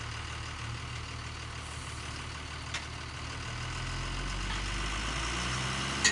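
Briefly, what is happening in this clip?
Tata 1618 4x4 tipper truck's diesel engine working under load as the loaded truck pulls through deep mud. It idles.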